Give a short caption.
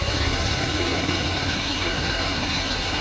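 Small DC hobby motor running steadily, driving a miniature model water pump through a thin rubber belt.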